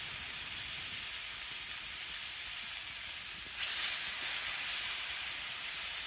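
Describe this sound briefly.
Marinated masala fish steaks sizzling loudly in hot oil on an iron tawa, a steady spitting hiss that swells louder several times as more pieces are laid into the pan.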